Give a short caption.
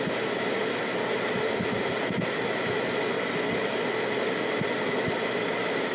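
Steady machine-like background hum with a faint high whine, broken by a few short, soft low thumps.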